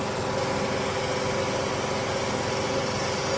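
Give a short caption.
Portable cryolipolysis slimming machine running with a steady mechanical hum of several constant tones.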